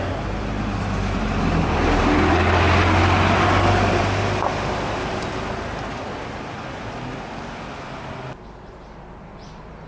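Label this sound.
bus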